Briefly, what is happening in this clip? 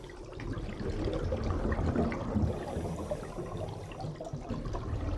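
Muffled underwater water movement and bubbling.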